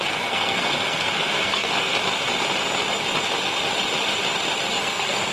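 Electric blender running steadily on high speed, its motor whining as it blends sun-dried tomatoes, oil and spices into a paste.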